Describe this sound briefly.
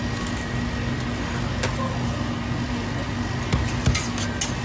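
Steady hum of running kitchen machinery.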